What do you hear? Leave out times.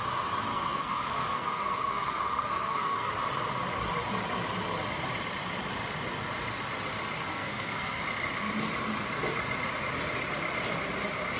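Small electric motor and gearbox of a radio-controlled model vehicle whining steadily over a hiss.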